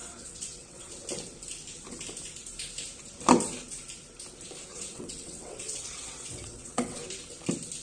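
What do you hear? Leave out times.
Metal ladle stirring meat and broth in a steel pot, the liquid sloshing, with scattered clinks of the ladle against the pot.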